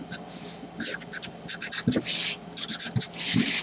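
Felt-tip marker drawing on paper: a quick run of short scratchy strokes hatching in an area, with a few longer strokes and light taps of the pen tip.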